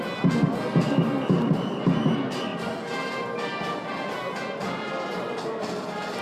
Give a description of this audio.
The MPK (urban transport company in Lodz) Orchestra plays on the final of the polish rugby extraleague, Final match: Budowlani Łódź vs Lechia Gdańsk